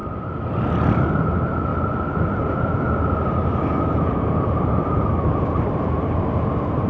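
Honda Vario 150 scooter cruising at steady speed, heard through a headset mic on the rider: wind and road rush with a steady high whine that sinks slowly in pitch. The sound swells about half a second in.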